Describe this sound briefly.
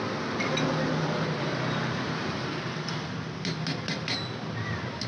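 Sharp metallic clicks and clinks of steel pliers and metal parts against a scooter's centrifugal clutch shoe assembly as it is worked on by hand.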